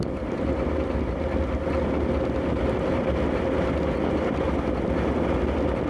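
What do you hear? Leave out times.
Bicycle rolling along a wet asphalt road: steady tyre and road noise with wind on the microphone and a faint steady hum, broken by occasional knocks from bumps.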